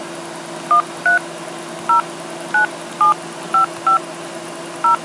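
iPhone 3GS keypad dialing: eight short touch-tone beeps at an uneven pace, each a pair of pitches, as a phone number is tapped in.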